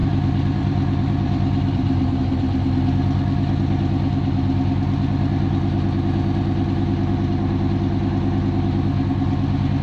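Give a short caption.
Audi 90 2.3 inline five-cylinder engine catches on a cold start and settles into a steady idle. Heard from behind at the tailpipe.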